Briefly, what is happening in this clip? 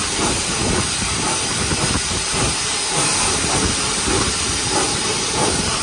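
Nickel Plate Road 765, a 2-8-4 Berkshire steam locomotive, heard from inside its cab as it gets under way.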